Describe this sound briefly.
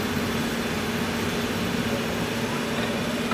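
Toyota 8FG25 forklift's engine running at raised revs while the hydraulics work the mast.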